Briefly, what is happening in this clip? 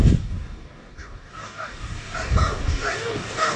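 A colony of black-legged kittiwakes calling, many short calls overlapping and repeating throughout, with a few low rumbles underneath.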